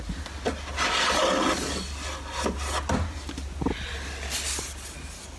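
Handling noise from a handheld phone: rubbing and scraping against hand and clothing as it is moved about, with small clicks and one sharp knock about three seconds in.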